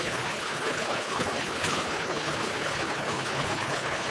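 Steady outdoor background noise: an even hiss with a faint low hum underneath and no clear single event.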